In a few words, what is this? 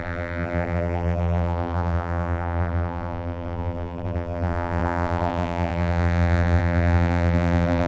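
pressure washer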